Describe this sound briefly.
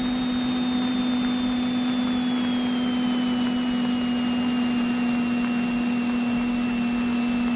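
Cessna 172N Skyhawk heard through the intercom in flight: a steady hiss with a low steady hum. A high whine tracks engine speed and slides down in a few steps to about half its pitch as the engine is throttled back for a stall.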